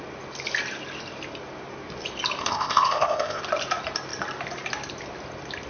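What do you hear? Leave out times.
Water poured in a thin stream from a plastic jug into a steel tumbler, trickling and splashing as the tumbler fills.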